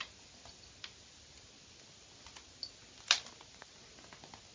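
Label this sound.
cat paws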